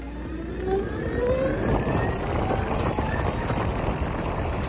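Zero S electric motorcycle's motor whining as it accelerates, the whine rising in pitch over the first two seconds. Wind and road noise build as the bike picks up speed.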